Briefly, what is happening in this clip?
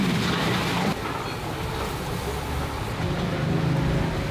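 Steady roar and sizzle of woks cooking over high charcoal flames, with a few light clinks.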